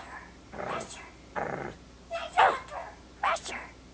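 A puppet dog from a children's TV show barking in a series of short yips, mixed with a toddler character's babbling voice, heard as the show's soundtrack.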